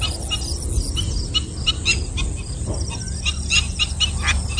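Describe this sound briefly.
Lakeside ambience of many small birds chirping and calling in quick short notes, with a faint steady high insect trill and a low rumble underneath.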